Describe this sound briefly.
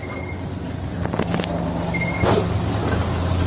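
Night insects, crickets, trilling steadily.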